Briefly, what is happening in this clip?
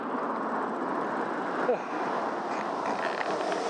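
Riding noise of a bicycle on a paved cycle path.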